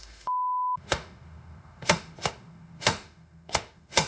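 A steady single-pitch censor bleep, about half a second long, with all other sound cut out around it. Then a run of sharp, separate clicks, unevenly spaced: the Remington 700's steel bolt being worked in the action.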